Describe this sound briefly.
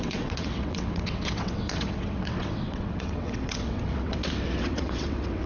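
Gloved fingers rubbing and pressing plastic badge letters through their clear transfer film onto a car bonnet: irregular sharp crackles and clicks of the film and letters.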